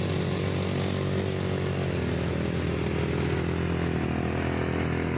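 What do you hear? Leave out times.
Quad ATV engine running steadily.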